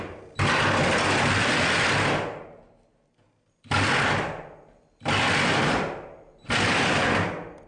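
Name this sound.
reciprocating saw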